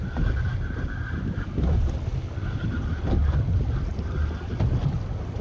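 Wind buffeting the microphone over a choppy sea, a steady low rumble, while a spinning reel is cranked to bring in a hooked yellowtail snapper. The reel gives a faint whir that comes and goes in stretches of about a second.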